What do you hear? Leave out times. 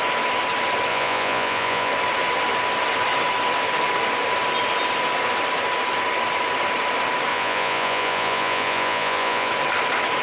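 3D holographic LED fan display spinning at speed.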